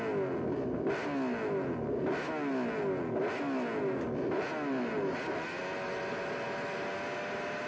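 Honda RC211V's 990 cc V5 racing engine revved in repeated short blips, each one falling back, then held at a steady high note from about five seconds in, ready for the start.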